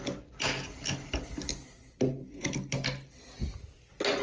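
Pliers clicking and knocking against a metal shower valve body behind the tile: a string of sharp, irregularly spaced clicks, the loudest about half a second, two seconds and four seconds in.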